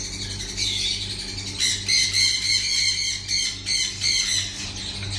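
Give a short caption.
Ring-necked parakeets in a nest box squawking.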